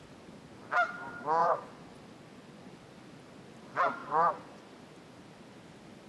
Soundscapes > Nature
Argumentative Canada Geese, Spring Nesting in Western Alberta. April 4, 2025
Recorded April 4, 2025 1130 MDT at Beaver Flats Ponds west of Bragg Creek Alberta. About five pairs of newly returned Canada Geese attempt to establish and protect potential nesting area. 15° C, sunny, low winds. Recorded with Rode NTG5 supercardoid shotgun microphone in Movo blimp on pole, deadcat wind protection. Spectral denoise in Izotope RX10 was used to remove sound of water leaking over nearby beaver dam. Normalization, content cuts, and fades in/out. Thankyou!
geese, goose, honk, honking, nesting